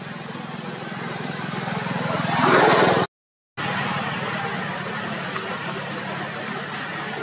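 A motor vehicle's engine running steadily, growing louder to a noisy peak about two and a half seconds in, as if passing close by. The sound cuts out completely for about half a second just after that, then the steady hum resumes.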